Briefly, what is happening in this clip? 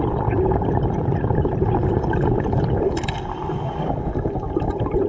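Underwater sound of a scuba diver breathing through a regulator: a steady low rumble and gurgle of exhaled bubbles.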